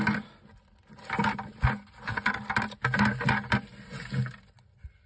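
Rustling and scraping against a plastic 5-gallon bucket holding worms, dirt and dead leaves, in several bursts of handling noise with crackling clicks. It dies down about four and a half seconds in.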